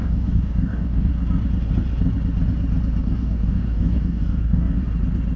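Harley-Davidson Milwaukee-Eight 114 V-twin of a 2021 Road King Special running steadily at low speed, a low, even engine note as heard inside the rider's helmet.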